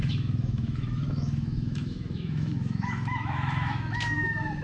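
A rooster crowing once, a long call of about two seconds starting about three seconds in, over a steady low rumble.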